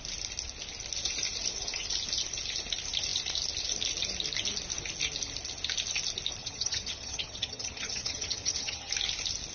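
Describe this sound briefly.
Batter-coated tomato slices deep-frying in a pan of hot oil.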